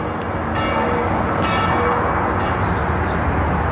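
Church bells ringing in the distance, struck a couple of times with slowly fading tones, over a steady low city rumble.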